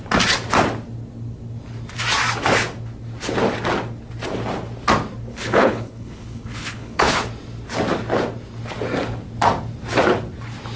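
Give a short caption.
Sharp snaps and thuds of a karate kata: the gi snapping with each strike and block and bare feet landing on the mat. There are about twenty, singly or in quick pairs at uneven spacing, over a steady low hum.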